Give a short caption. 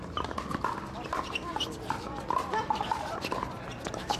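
Irregular hollow pops of pickleball paddles hitting plastic balls on nearby courts, with players' voices and chatter around them.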